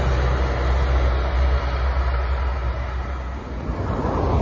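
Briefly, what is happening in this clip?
Cars driving along a snow-covered street in a snowstorm.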